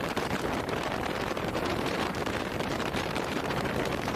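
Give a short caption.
A car driving, heard as a steady rush of wind on the microphone mixed with road noise, with no distinct engine note.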